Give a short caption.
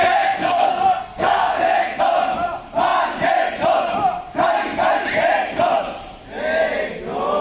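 A group of young cadets chanting loudly in unison, in a fast steady rhythm of short repeated syllables.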